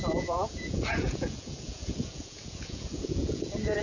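A dog giving two short, high yelps in quick succession about half a second in.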